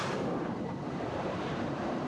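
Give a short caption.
Jet aircraft noise.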